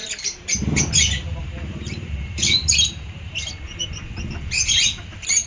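Lovebirds chirping in short, sharp, high-pitched bursts, about half a dozen clusters of calls, over a low steady hum that starts about half a second in.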